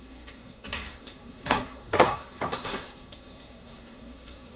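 Cookware being handled: a handful of short knocks and clinks of pans and utensils, the loudest about two seconds in, then only a low steady background.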